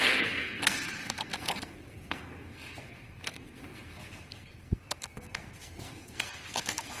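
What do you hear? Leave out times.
Hands and forearms slapping and brushing against each other in a Wing Tsun lat sao drill.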